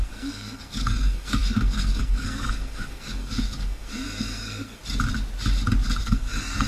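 LEGO Mindstorms NXT servo motors whirring and their plastic gears and beams clattering as the robot's arm tips and turns a Rubik's cube, in repeated bursts of a second or two with short pauses between moves.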